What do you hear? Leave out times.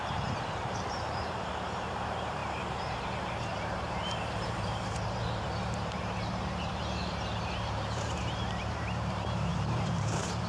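Outdoor ambience: faint bird chirps over a steady background noise and a low hum.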